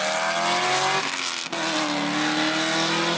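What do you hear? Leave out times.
Chevy SS 6.2-litre V8 exhaust note: the engine accelerates in several pulls, its pitch climbing and dropping back at each gear change.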